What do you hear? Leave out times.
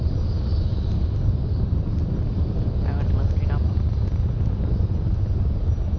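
Falcon 9 first stage's nine Merlin 1D engines at full thrust during ascent: a loud, steady, deep rumble with sparse crackle.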